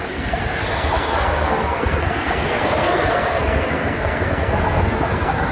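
Steady street traffic rumble mixed with wind buffeting the microphone; a box truck passes close by near the end.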